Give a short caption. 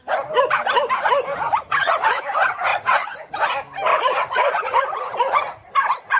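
Many small and medium mixed-breed dogs barking and yipping at once in a dense, overlapping chorus, broken by a few brief lulls.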